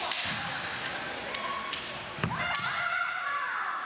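Bamboo shinai clacking as the kendo fighters press and tap each other's blades, with a heavy thump about two and a half seconds in, typical of a foot stamp on the wooden floor. A long held kiai shout follows to the end.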